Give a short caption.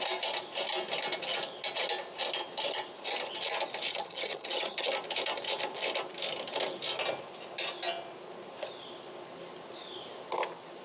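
Hand ratchet clicking in quick runs while the seat's mounting bolts are undone, with scattered knocks and rattles of metal parts.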